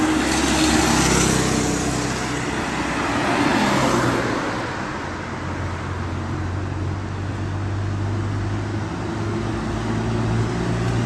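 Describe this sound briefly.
Street traffic.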